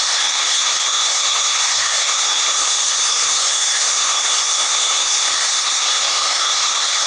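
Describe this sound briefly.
Sawmill band saw cutting lengthwise through a long mahogany log: a steady, loud, high-pitched rushing noise that holds even as the log feeds through the blade.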